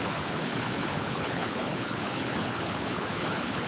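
Muddy floodwater from a flash flood pouring over a dam's concrete weir and churning through the spillway channel: a loud, steady rush of water.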